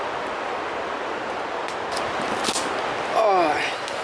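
Steady rush of a river flowing in the background, with a few faint clicks about halfway through and a short falling vocal sound near the end.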